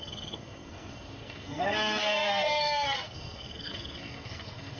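A sheep bleating once, a loud wavering call about a second and a half long, starting about two seconds in.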